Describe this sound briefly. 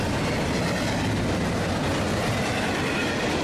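CSX intermodal train passing at speed.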